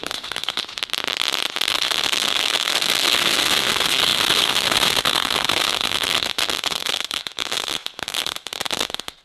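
Small Category 1 ground firework crackling. It starts with scattered sharp cracks, then about one and a half seconds in becomes a dense, steady crackle with a fizzing hiss. It thins out to separate cracks near the end.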